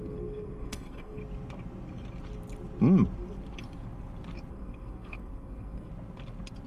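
A man chewing a mouthful of fried chicken, with faint wet mouth clicks, and a short hummed vocal sound about two and a half seconds in.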